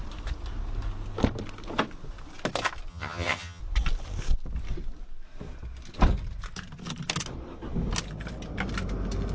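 Keys jangling, with clicks and knocks as a Fiat 500's driver's door is opened and someone gets in, and a heavy thud about five and a half seconds in as the door shuts. About seven and a half seconds in, a steady low engine hum begins as the car starts and idles.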